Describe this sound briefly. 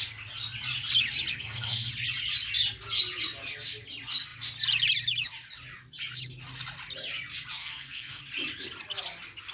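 A flock of budgerigars chattering and chirping without a break, many birds' warbles and tweets overlapping.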